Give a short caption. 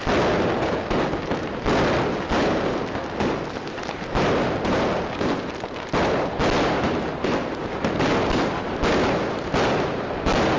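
Aerial fireworks firing at close range.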